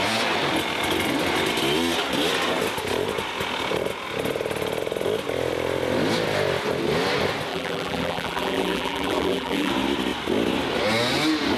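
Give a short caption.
Hard enduro dirt bike engines revving, the pitch rising and falling again and again as the throttle is worked, with more than one engine heard at times.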